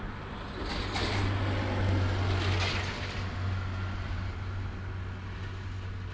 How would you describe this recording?
In the bus station, Traffic Sound